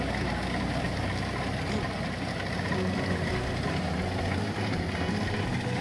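Kubota rice combine harvester's diesel engine running steadily, with the threshing machinery whirring, as it cuts and threshes rice.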